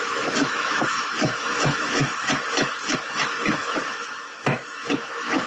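Chef's knife chopping a green bell pepper on a plastic cutting board: a run of quick knife strikes, about two to three a second, with one louder knock near the end.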